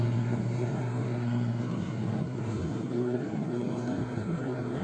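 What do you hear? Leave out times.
Small wooden passenger boat's motor running steadily under way.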